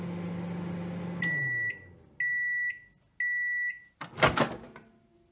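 Microwave oven running with a steady hum that winds down in pitch as it stops. Then come three high beeps about a second apart, followed by a clatter as the door is opened.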